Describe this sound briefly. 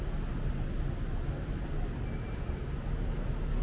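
City street traffic on wet roads: cars and SUVs idling and passing, a steady low rumble.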